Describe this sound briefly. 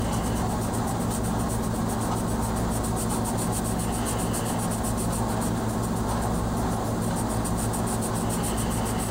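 Red oil-based colored pencil scratching softly across coloring-book paper in light, continuous shading strokes.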